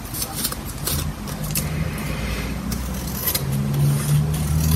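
Scissors snipping through thin card, a series of faint, irregular cuts.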